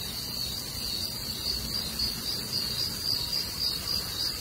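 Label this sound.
insects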